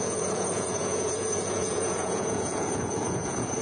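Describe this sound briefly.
Helicopter flying low over the sea: a loud, steady rotor and engine roar with a thin high whine, mixed with surf breaking on the rocks.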